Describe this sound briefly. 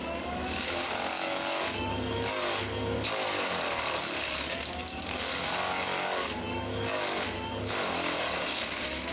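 FAE DML/HY/VT fixed-tooth excavator mulcher, its hydraulically driven rotor chewing through brush and small trees over the running excavator engine. The whine repeatedly falls and rises again in pitch, with frequent cracks of wood being struck.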